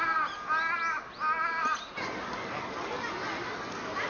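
A crow cawing three times in quick succession, each caw short and evenly pitched, followed by the murmur of visitors' voices.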